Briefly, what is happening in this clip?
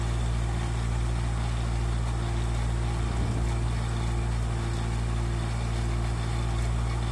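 Mini tractor's diesel engine running steadily under load, driving a PTO post hole digger auger as it bores into soil.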